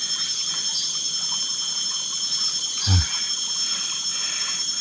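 Steady high-pitched drone of forest insects, several unbroken shrill tones held throughout, with one soft low thump about three seconds in.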